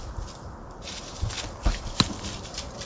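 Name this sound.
handling noise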